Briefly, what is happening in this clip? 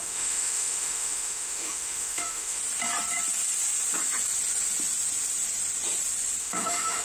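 A long metal ladle stirring and scraping chunks of meat curry in a large metal pot while the masala sizzles steadily. The ladle knocks and scrapes against the pot at irregular moments, some knocks with a short metallic ring.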